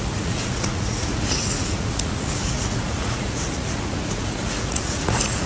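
Wooden knitting needles working pink yarn: faint, irregular small clicks and scratches as the needles slide and tap and the yarn is drawn through, over a low steady hum.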